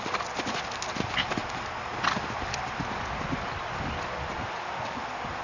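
A grey horse cantering on sand arena footing, its hoofbeats a repeated run of dull thuds.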